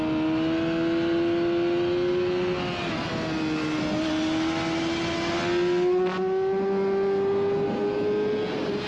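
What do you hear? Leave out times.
Motorcycle engine running under way over a steady rushing noise.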